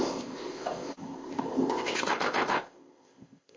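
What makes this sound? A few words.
impact driver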